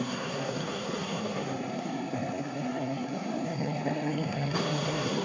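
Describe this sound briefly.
Atlas 10-inch metal lathe running steadily, its tool bit taking a cut along the nose taper of a 3C collet blank.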